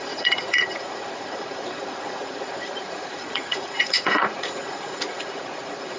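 Planed wooden boards knocking together as they are picked up and moved: two sharp knocks near the start, then a quick run of several clacks about three and a half seconds in.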